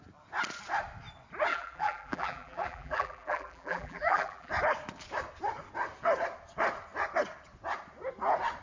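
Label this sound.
dog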